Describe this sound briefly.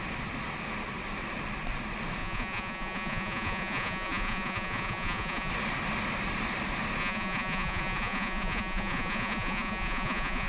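Steady rush of wind on the microphone mixed with the rumble of tyres rolling over a loose gravel road during a fast downhill run.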